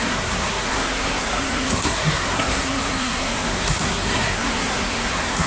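Computer mouse and keyboard clicks: three pairs of sharp clicks, about two seconds apart, over a faint, steady low hum.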